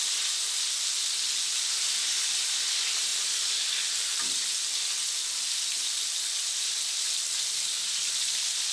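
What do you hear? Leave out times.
Marinated chicken wings deep-frying in a wok of hot oil: a steady sizzling hiss.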